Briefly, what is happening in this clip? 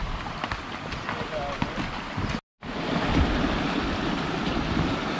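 A horse's hooves splashing and squelching through a shallow muddy creek, with running water rushing steadily around them.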